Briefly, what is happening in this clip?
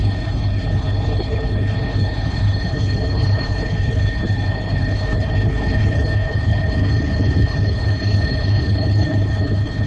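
Loud, steady engine noise with a deep hum and a constant high-pitched whine.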